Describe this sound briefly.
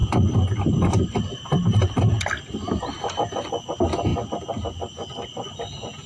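Fishing hand line being worked by hand in a small wooden boat.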